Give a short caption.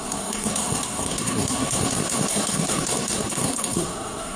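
Sewing machine stitching free-motion embroidery on hooped fabric.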